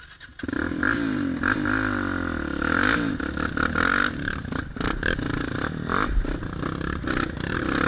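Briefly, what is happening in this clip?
Sport ATV engine running under way.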